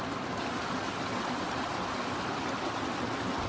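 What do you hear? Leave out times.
Rushing water of river rapids, a steady, even rush with no breaks.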